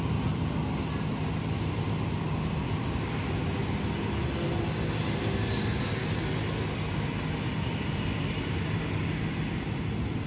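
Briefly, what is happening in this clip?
Diesel passenger train at the platform with its engine running: a steady low drone with a rumbling hum underneath, unchanging throughout.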